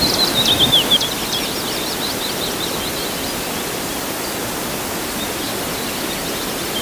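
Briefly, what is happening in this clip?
Small songbirds singing.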